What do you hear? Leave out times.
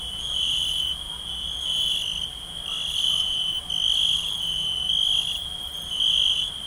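Crickets chirping in a steady night chorus.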